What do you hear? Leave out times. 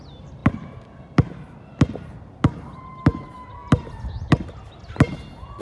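Basketball being dribbled: one bounce.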